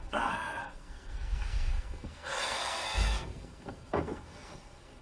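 A man breathing hard, with snort-like exhales, while he picks up and handles a large whiteboard sheet. A hissing rustle comes in the middle, and a sharp knock of the board comes just after four seconds in, the loudest sound here.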